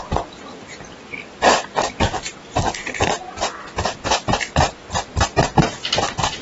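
Paintbrush dabbing short strokes of acrylic paint onto a canvas, giving faint short scratches. A few come at first, then a quick, irregular run of several a second from about one and a half seconds in.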